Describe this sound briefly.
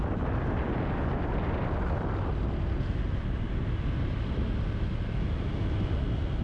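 Exhaust and engine of a Honda Super Cub C125's air-cooled single-cylinder motorcycle engine running on the move, with wind rushing over the microphone.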